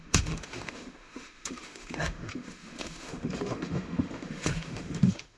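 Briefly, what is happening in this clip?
Hand digging tools striking and scraping earth and stones, an irregular run of knocks and thuds.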